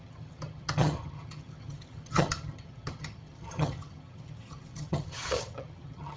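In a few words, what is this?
metal knocking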